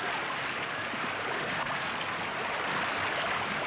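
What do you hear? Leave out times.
Steady rushing of fast-flowing water, one unbroken noise at an even level.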